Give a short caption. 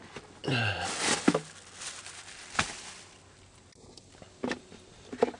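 Rustling and handling noise inside a car.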